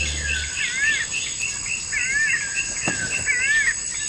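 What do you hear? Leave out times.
Forest ambience: whistled calls repeated again and again, each a short wavy rise and fall, over a steady high insect drone.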